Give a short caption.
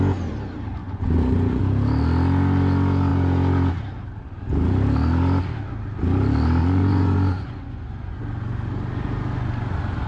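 ATV engine held at steady high revs in long pulls, with the throttle let off and picked up again several times, the pitch dropping each time it eases off.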